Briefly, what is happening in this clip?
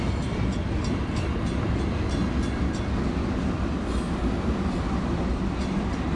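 BNSF double-stack intermodal train rolling past: a steady rumble from the container well cars, with wheels clicking over the rail joints.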